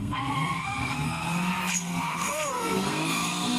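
Two drag cars launching hard off the line: engines revving up sharply about half a second in, a gear change about two seconds in, and tyres squealing under wheelspin.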